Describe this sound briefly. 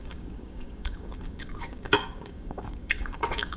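Close-miked chewing and mouth sounds of a person eating a soft egg omelette with shredded chicken in green chili sauce, with many irregular short clicks from the mouth throughout.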